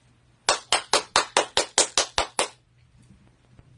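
Hands clapping quickly, about ten sharp claps at about five a second, starting about a second in and stopping after two seconds.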